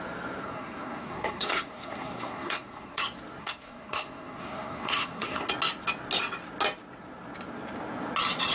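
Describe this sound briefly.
Irregular clinks and scrapes of something hard working against a skillet, in short uneven strokes with gaps between them.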